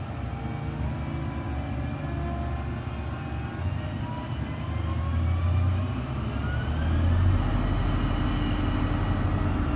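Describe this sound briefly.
CNC lathe machining a metal spinning-top workpiece, facing off its outside: steady spindle and cutting noise.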